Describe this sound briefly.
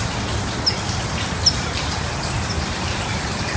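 Outdoor ambience of light rain: a steady low rumble with scattered faint high chirps and ticks.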